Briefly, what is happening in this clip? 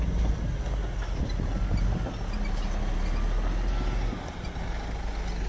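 Bulldozer's diesel engine running steadily under load, a continuous low drone.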